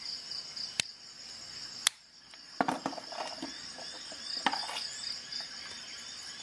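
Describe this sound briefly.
Steel tip of a Swiss Army knife tool scraping and gouging a wooden block: scattered light scratches and clicks, with a few sharper knocks.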